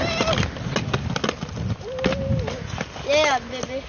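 Inline skate wheels rolling on an asphalt path: a low rumble with scattered sharp clicks and knocks. Children give three short calls over it.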